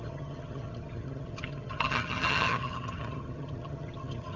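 Lemonade being sipped through a straw from a fountain cup, with one short slurp about two seconds in, over a steady low hum.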